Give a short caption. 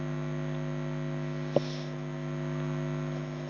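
Steady electrical mains hum in the recording.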